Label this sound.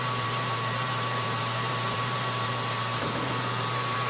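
metal lathe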